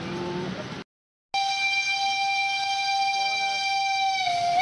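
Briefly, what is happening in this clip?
Steam locomotive whistle blowing a long, steady blast.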